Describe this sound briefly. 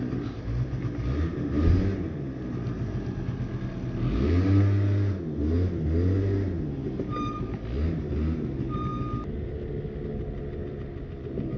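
A 50cc scooter's small single-cylinder engine running and pulling away, its pitch rising and falling several times as the throttle is opened and eased off.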